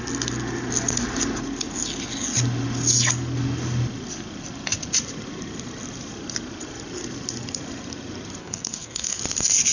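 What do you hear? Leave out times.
Dry, papery onion skin crackling and tearing as it is peeled off a small whole onion with a tiny knife and fingers.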